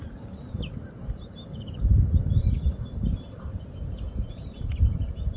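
Outdoor wind ambience: low gusts buffeting the microphone in surges, with faint high bird chirps and a short buzzy trill about five seconds in.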